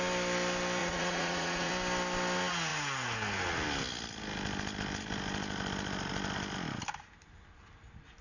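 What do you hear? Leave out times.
Mitsubishi TL26 two-stroke brush cutter engine idling.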